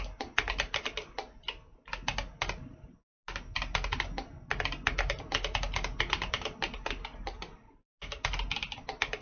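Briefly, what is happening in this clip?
Typing on a Keebio Fourier split mechanical keyboard with Gazzew Boba U4T tactile switches on 65 g springs and PBT MA-profile keycaps: a fast, steady stream of keystrokes.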